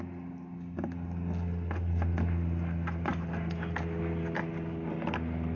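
Kitchen knife cutting down through a flathead catfish's tail section on a plastic tray, with scattered sharp clicks and crunches as the blade goes through bone and taps the tray. Under it runs a steady low motor hum that grows louder about one and a half seconds in.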